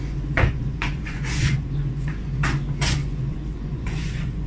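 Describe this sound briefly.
Hands working soft sourdough on a wooden worktop.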